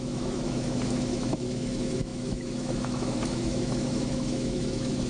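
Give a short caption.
Played-back recording of wind turbine noise, a continuous machine hum with several steady tones over a noisy rumble, presented as a continuous type of human-made noise exposure.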